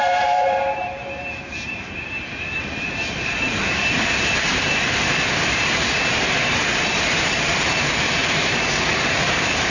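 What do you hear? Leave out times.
LNER A4 steam locomotive 60009 Union of South Africa passing over a level crossing with its coaches.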